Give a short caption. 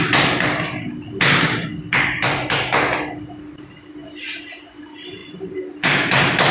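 A ceramic wall tile being tapped and patted by hand to bed it into fresh cement mortar on the wall: quick runs of sharp taps with short pauses between.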